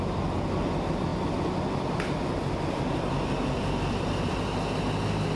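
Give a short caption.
Alsthom diesel-electric locomotive No. 4419 and its passenger train running past.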